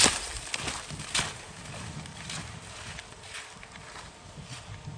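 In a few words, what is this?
skis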